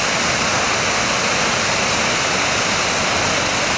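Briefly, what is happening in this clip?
Narada Falls pouring down its rock face: a steady, unbroken rush of falling water.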